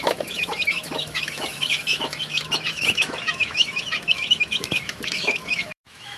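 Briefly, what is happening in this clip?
A flock of young chickens peeping constantly in short high chirps, with scattered light clicks.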